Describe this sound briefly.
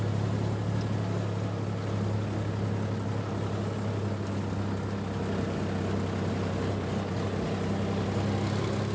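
Sonalika tractor's diesel engine running at a steady, even speed while the tractor drives along.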